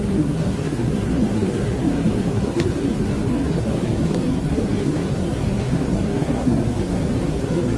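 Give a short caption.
Steady, low cabin noise of a jet airliner in flight: engine and airflow rumble heard from inside the cabin, with a couple of faint clicks.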